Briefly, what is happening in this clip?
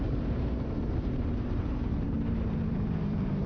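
Motorcycle engine running under way, its pitch rising and falling several times with throttle and gear changes.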